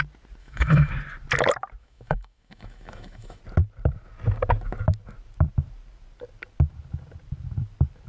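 Muffled knocks, clicks and low rumbling water noise picked up by an underwater camera beneath lake ice. A dense cluster of knocks comes about half a second in, then single sharp knocks at irregular intervals over a low rumble.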